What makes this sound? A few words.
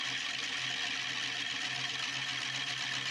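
wood lathe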